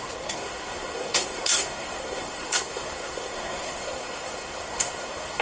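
Scattered small, sharp clicks and ticks of fluorocarbon fishing line and a swivel being handled by fingers while a clinch knot is tied. The loudest click comes about one and a half seconds in.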